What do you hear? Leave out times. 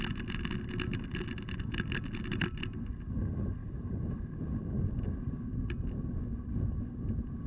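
Steady low rumble of wind and tyre noise on the microphone of a camera mounted on a moving bicycle.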